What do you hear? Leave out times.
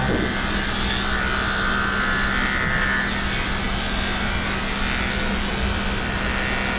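Corded electric dog-grooming clipper running with a steady hum as it is worked through a dog's coat, with a few soft knocks along the way.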